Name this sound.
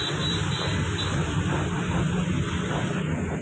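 bus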